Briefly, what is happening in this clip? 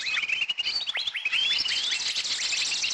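Bird-lure recording of many small birds chirping and scolding at once: a dense, unbroken chorus of rapid high chirps and short falling calls. It is a 'noisy birds' commotion played to draw wild birds in to be trapped.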